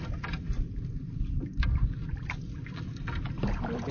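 Gill net being hauled by hand into a small wooden outrigger canoe: water trickling and dripping off the net, with scattered light clicks and taps, over a steady low rumble.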